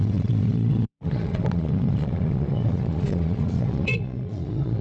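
Steady low drone of a motor tricycle running, heard from inside the sidecar cab. The sound drops out for an instant about a second in, then carries on, with a brief high-pitched squeak about four seconds in.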